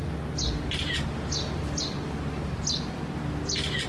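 Barn swallow at its nest under the eaves giving short, high chirps, each dropping slightly in pitch, about two a second, with two louder, longer calls about a second in and near the end.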